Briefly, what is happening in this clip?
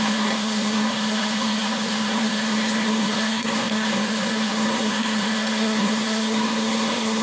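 Nail clipper snipping at a plastic connector housing between metal pins: sharp clicks in small clusters.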